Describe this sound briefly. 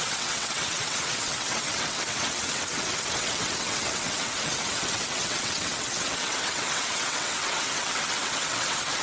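Heavy monsoon rain falling steadily on a wet street: a dense, even hiss with no break.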